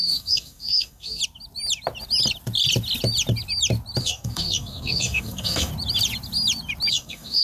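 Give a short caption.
Silkie chicks peeping steadily.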